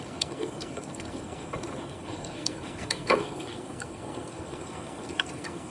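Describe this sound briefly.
Chopsticks and spoons clinking and tapping against porcelain rice bowls during a meal, as scattered single clicks.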